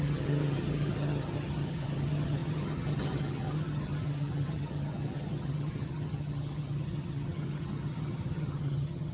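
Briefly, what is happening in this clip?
A steady low rumble of background noise throughout.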